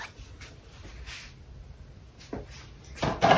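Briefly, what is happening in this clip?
Small paintbrush stroking acrylic paint onto a stretched canvas: a series of short, faint scratchy strokes.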